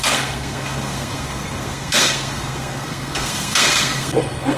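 Three short knocks of tableware on a wooden table, spaced about two seconds apart, over a steady low hum.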